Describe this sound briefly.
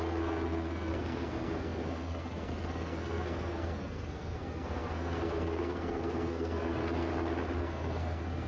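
Military transport helicopter hovering low: a steady heavy rotor beat with a turbine whine over it, easing off slightly a couple of times.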